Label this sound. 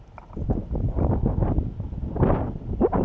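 wind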